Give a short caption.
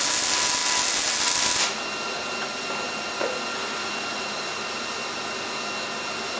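MIG welding arc on mild steel, from a Millermatic 211, crackling and hissing steadily as a bead is laid.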